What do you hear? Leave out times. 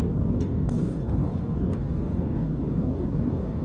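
Steady drone of an airliner's cabin in flight: jet engine and rushing airflow noise, with a faint steady hum and a couple of small clicks.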